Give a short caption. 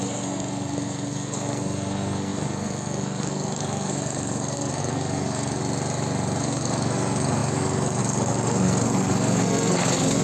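Amber Line-B Class 4-in-1 petrol walk-behind lawn mower running steadily while cutting grass.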